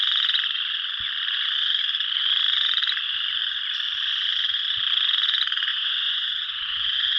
Recorded on a Zoom H4 Recorder